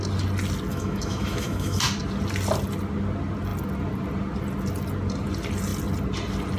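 Bare hands kneading and rolling a wet ground-beef and soaked-bread mixture in a bowl: soft squishing, with a sharp wet click about one and a half seconds in and a smaller one soon after, over a low steady hum.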